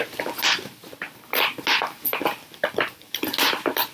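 Clear plastic project bags rustling and crinkling as they are handled, in several short, irregular rustles; the loudest comes about three and a half seconds in.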